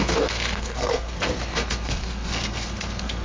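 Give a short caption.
Aluminium foil crinkling and rustling as hands fold and unfold a foil cooking packet.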